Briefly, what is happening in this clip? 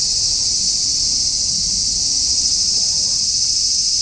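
A steady, high-pitched chorus of insects calling without a break.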